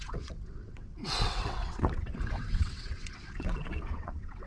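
Low wind and boat rumble with a person's breathy exhale lasting about a second, starting a little over a second in, and a few small scattered clicks.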